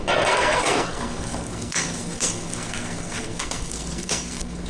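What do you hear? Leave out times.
Raw eggs being cracked by hand one after another against the rims of stainless steel hotel pans: a string of short, sharp cracks and taps with the contents dripping into the pans. A low steady hum runs underneath.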